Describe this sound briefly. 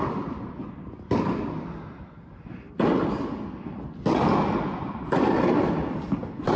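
Tennis ball struck back and forth in a rally in an indoor tennis hall.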